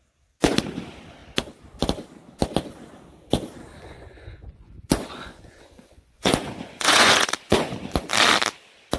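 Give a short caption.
A fireworks cake firing.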